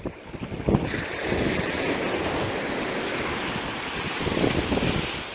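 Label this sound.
surf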